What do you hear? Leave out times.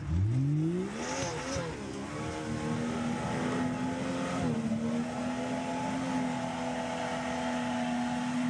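Jeep Cherokee XJ 4x4's engine revving hard as it spins its tyres through mud and up a bank.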